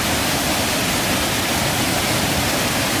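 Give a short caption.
Steady rushing noise of water, even and without distinct events.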